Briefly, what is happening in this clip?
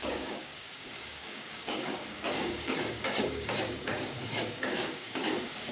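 Continuous sizzling hiss with many sharp crackles and pops, like food frying in hot oil.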